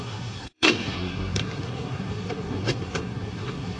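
Steady low background rumble with a few light clicks and knocks of hand tools and parts on the forklift engine. The sound drops out for an instant about a second in.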